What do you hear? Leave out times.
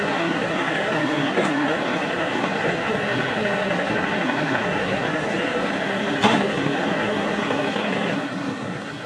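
John Deere compact tractor engine idling steadily.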